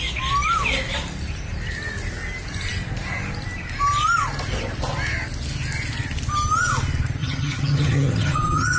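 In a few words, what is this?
bird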